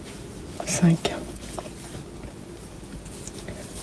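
Mostly quiet room tone, with a brief soft whispered vocal sound about a second in.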